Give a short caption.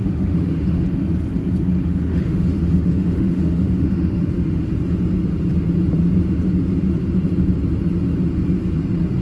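Airbus A350-900's Rolls-Royce Trent XWB engines heard from inside the cabin.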